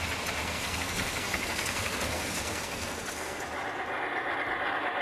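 The Rhaetian Railway steam locomotive Rhätia passing with its train: steady steam exhaust and wheel clatter on the rails. About four seconds in this gives way to a thinner, quieter steam sound from the Massoth XLS-M1 sound decoder in a G-scale model of the locomotive.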